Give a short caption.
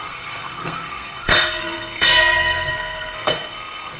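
Metal spatula knocking and scraping against a metal kadhai while stirring.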